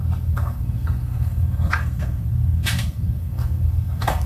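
Light clicks and taps of small plastic and metal parts being handled and fitted during hand reassembly of a Zenoah G3800 chainsaw's carburetor area, about half a dozen separate clicks over a steady low hum.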